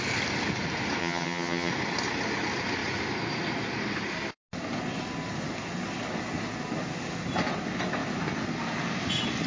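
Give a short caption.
Diesel engines of heavy construction machinery, a Caterpillar 320 tracked excavator and a dump truck, running steadily, with scattered metallic clanks and knocks. The sound is in several takes, each cut off abruptly before the next begins.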